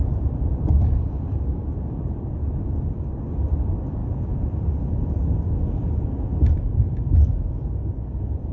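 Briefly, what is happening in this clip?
Steady low road and engine rumble heard from inside a car cruising on a highway.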